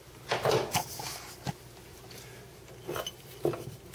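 Handling noise from a glass wine bottle and its light-string wires on a countertop: a quick cluster of knocks and clinks about half a second in, a single one a little later, and two more near the end.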